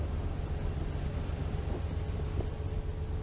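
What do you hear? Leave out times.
Motorboat under way: a steady low engine drone beneath heavy wind buffeting on the microphone.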